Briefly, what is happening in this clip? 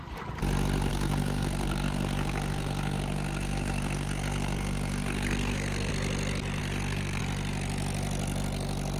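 A farm engine running steadily.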